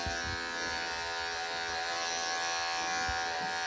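Cordless electric pet clippers running with a steady buzz as they are worked under a tightly matted, pelted coat close to the skin.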